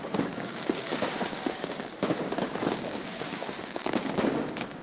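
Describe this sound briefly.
Many fireworks and firecrackers going off at once: a dense, unbroken crackle of bangs and pops with no pause.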